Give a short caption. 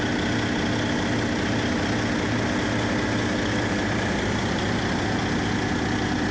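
Caterpillar C18 inline-six marine diesel engine running steadily at constant speed, heard up close in the engine room, with a low, even throb and no change in revs.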